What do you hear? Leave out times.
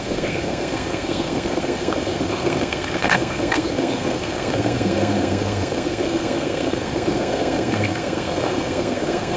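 Steady outdoor background hiss with scattered faint high chirps.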